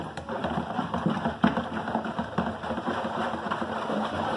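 Thick homemade liquid soap being stirred briskly with a long stick in a plastic bowl as salt brine is mixed in to thicken it: a continuous churning slosh with frequent light knocks, one sharper knock a little under one and a half seconds in.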